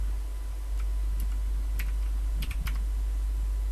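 A few separate keystrokes on a computer keyboard, some in quick pairs, as shell commands are entered, over a steady low hum.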